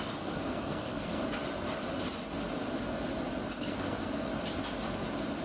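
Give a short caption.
E-waste PCB dismantling machine running: its drum tumbling circuit boards, giving a steady mechanical rumble with a faint hum and a constant irregular clatter of small knocks as components are shaken loose.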